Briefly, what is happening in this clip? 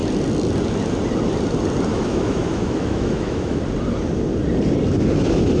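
Ocean surf washing up a sandy beach, mixed with wind buffeting the microphone.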